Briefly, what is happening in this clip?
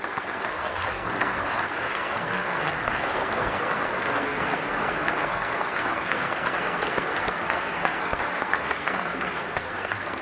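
Audience applauding at the close of a choral-orchestral performance.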